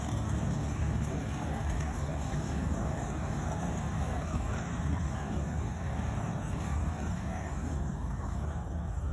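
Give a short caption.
A Grumman TBM Avenger's Wright R-2600 fourteen-cylinder twin-row radial engine running steadily at low taxi power, a deep even drone as the torpedo bomber taxis past.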